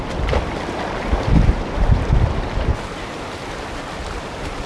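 Mountain stream rushing over rocks, a steady hiss of water, with a few louder low rumbles between about one and a half and two and a half seconds in.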